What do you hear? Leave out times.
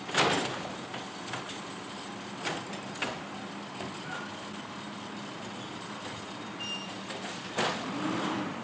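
Automated side-loader garbage truck stopped at the curb, its diesel engine running steadily while the hydraulic arm tips a wheeled trash cart, with several sharp clanks and bangs as the cart is shaken out and set down.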